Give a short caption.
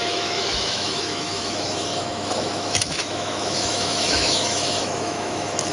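Hoover vacuum cleaner running on carpet.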